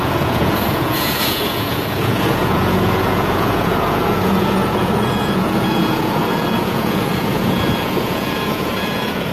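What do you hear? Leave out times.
Diesel engines of an XGMA wheel loader and a Mitsubishi Canter dump truck running.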